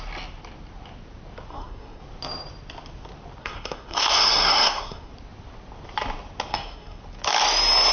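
Cordless electric impact running in two short bursts of under a second each, about four seconds and seven and a half seconds in, backing out the bolts of a power steering pump. A few light tool clicks come between the bursts.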